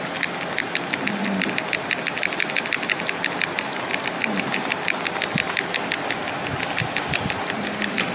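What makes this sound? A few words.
calculator keys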